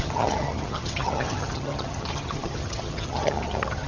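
A small dog eating from a plastic bowl: faint, scattered little clicks and taps of its mouth and food against the bowl.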